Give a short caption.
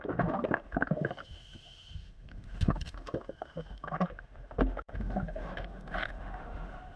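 Scuba regulator breathing underwater in cold lake water under ice.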